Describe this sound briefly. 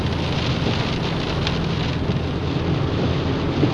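Car driving along a road: a steady low engine and road drone under an even rushing hiss of tyres and wind.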